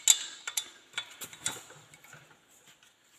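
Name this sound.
hand tools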